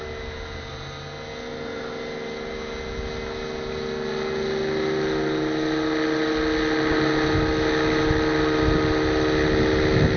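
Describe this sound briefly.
Nitro glow-engined RC helicopter (JR Vibe 55 with an O.S. engine) flying.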